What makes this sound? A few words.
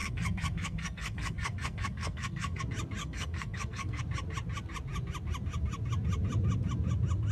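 woodpecker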